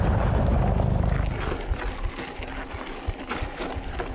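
A loud low rumble that fades about one and a half seconds in, followed by a mountain bike's tyres crunching over a dirt trail, with scattered clicks and knocks from the bike.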